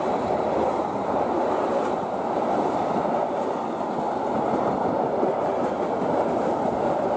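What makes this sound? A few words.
train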